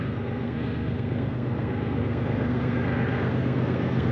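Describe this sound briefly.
Diesel locomotives on the head end of a BNSF intermodal train working under power, a steady engine drone with several low, held pitches, growing steadily louder as the train approaches.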